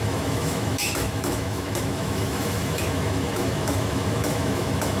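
A ladle clinking and knocking against a stainless steel saucepan while broth is stirred and scooped: a string of sharp clinks, the loudest about a second in, over a steady low hum.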